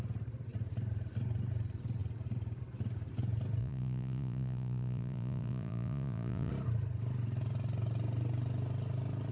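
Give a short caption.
Small motorcycle engine running under way, a steady low hum whose pitch rises as it speeds up, with three brief drops in the engine sound as it eases off.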